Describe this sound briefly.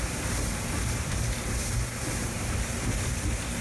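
Motorboat underway through choppy water, heard from inside its enclosed cabin: a steady low engine drone mixed with irregular thuds and slaps of the hull on the waves.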